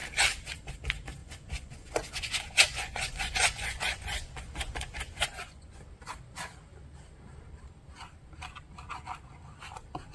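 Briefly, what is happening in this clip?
Paintbrush bristles scrubbing watercolour paint over a textured paper page.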